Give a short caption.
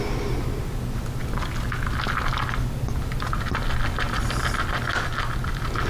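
A paintbrush whisked in a small plastic cup of soapy watercolour, frothing it into bubbles.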